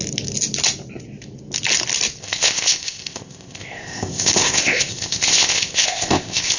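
Toy packaging being pulled open by hand, crinkling and tearing in short crackly bursts, with a brief lull about halfway through.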